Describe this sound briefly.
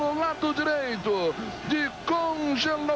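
Speech only: a television football commentator talking continuously, with no other sound standing out.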